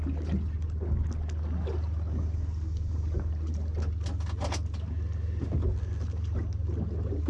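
Boat engine running at a steady low hum. A few sharp clicks come about four to five seconds in.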